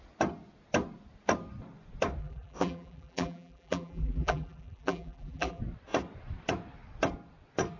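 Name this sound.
wood block impacts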